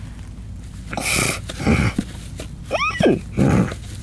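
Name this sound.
human voice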